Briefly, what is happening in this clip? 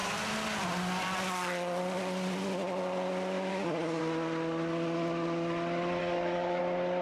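Rally cars at full throttle on a special stage. An engine at high revs drops in pitch at two upshifts.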